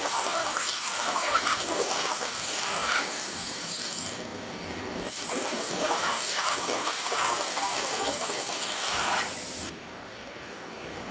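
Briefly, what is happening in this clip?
CNC plasma cutter torch cutting metal plate: a loud, steady hiss of the plasma arc.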